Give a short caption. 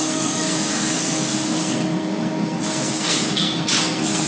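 Aerosol hairspray being sprayed onto the hair in long hissing bursts.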